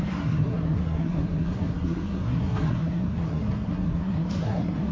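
Steady low drone of an indoor hockey rink's ambience, with a few faint clicks of hockey sticks on the play.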